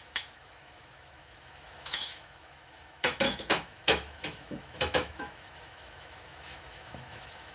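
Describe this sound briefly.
Scattered clinks and knocks of kitchen utensils: a spoon tapping and scraping a glass bowl over a stainless steel pot.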